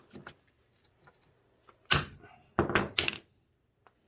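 Hammer knocking on a chisel and concrete chunks clattering as small slabs of a saw-cut concrete footing are broken loose. One loud knock about two seconds in, then a quick cluster of knocks around three seconds.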